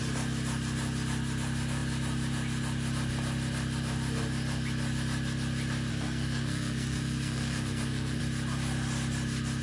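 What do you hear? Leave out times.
A cloth or pad rubbing over the textured cast-iron surface of a wood stove, as the stove's finish is worked over.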